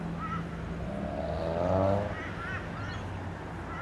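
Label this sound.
birds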